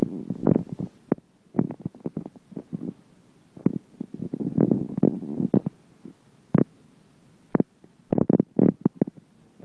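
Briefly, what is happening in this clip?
Long-haired tabby cat purring close up as its belly is rubbed, a crackly, uneven rumble with short breaks.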